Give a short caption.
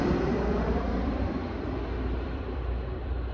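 Jet airliner passing low overhead.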